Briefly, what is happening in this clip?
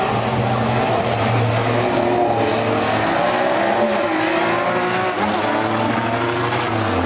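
Several rallycross cars racing, their engines revving up and down through gear changes.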